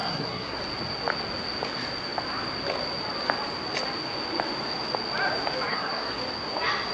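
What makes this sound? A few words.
footsteps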